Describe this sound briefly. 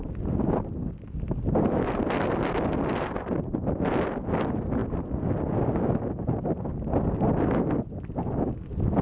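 Wind buffeting the microphone of a camera on a moving mountain bike: a loud rumble that keeps swelling and easing.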